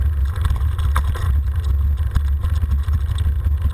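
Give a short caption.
Mountain bike rolling downhill on a dirt and gravel track, heard as a steady low rumble of wind and tyre vibration on a handlebar-mounted camera, with a few brief rattles.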